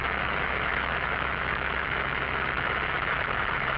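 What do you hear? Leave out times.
Single-engine light aircraft's piston engine and propeller at low taxi power, a steady drone heard from inside the cockpit.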